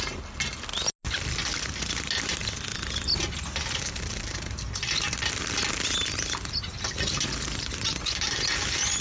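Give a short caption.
Gouldian finches and other small finches bathing in a shallow dish of water: many quick wing flutters and splashes, with occasional short high chirps.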